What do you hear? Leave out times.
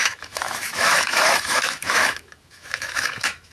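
Plastic toy car and its wired remote being worked.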